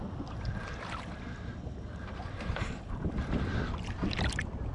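Steady low rumble of water and wind noise on the microphone, with scattered light knocks and a short crackling burst about four and a half seconds in.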